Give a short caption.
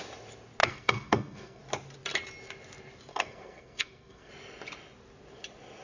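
Sharp metal clicks and taps of a steel tool on a rusted, seized truck wheel hub bearing and steering knuckle: a few scattered ones.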